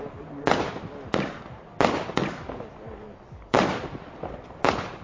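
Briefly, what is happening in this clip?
A firework battery (cake) firing shot after shot: about ten sharp bangs at uneven spacing, each trailing off in echo.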